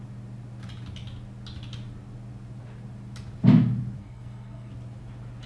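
Computer keyboard typing: a few scattered key clicks over a steady low hum, with one much louder thump a little past halfway.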